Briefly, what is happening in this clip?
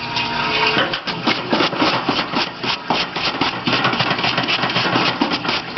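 Hose-fed parts-washer brush scrubbing an aluminum air preheater in a sink of cleaning fluid: fluid running and splashing, with rapid, irregular scratchy bristle strokes and small knocks of metal.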